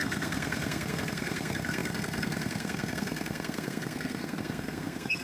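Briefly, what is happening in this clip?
A two-wheel walk-behind tractor's single-cylinder diesel engine running steadily as it works a flooded rice paddy, a rapid, even putter that slowly grows fainter.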